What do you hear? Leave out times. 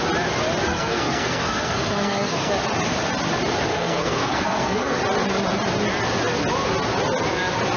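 Steady rush of an indoor waterfall pouring into a pool, under a murmur of visitors' voices.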